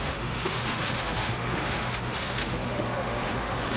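Low steady background noise inside a car, with a few faint small clicks and rustles.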